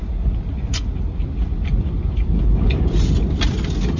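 Wind buffeting a parked car, heard from inside the cabin as an uneven low rumble that swells a little after the middle, with a few faint clicks.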